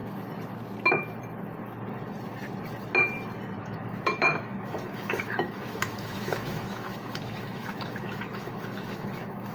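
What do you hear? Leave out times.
Metal spoon clinking against a ceramic bowl while marinade is spooned over a raw chicken.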